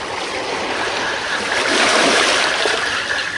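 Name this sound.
waves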